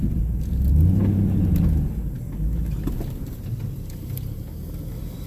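Hummer H2's V8 engine revving under load on a snowy climb. It swells and rises about a second in, then eases back to a lower steady run while the tires spin without getting up the hill. The driver suspects his locker isn't working.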